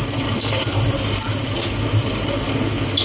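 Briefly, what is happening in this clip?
Flour-coated milkfish pieces frying in hot oil in a pan: a steady sizzling hiss with scattered small pops and crackles, growing slowly louder.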